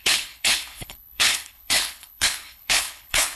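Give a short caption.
Hammer blows smashing a plastic AC adapter housing on a concrete floor to crack it open.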